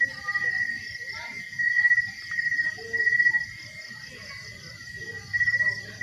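Crickets trilling in short, repeated bursts of about half a second, with a pause of a second or so in the middle.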